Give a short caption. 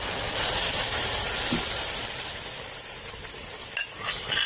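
Food sizzling in a cast-iron kazan as shredded cabbage is tipped in from a tray.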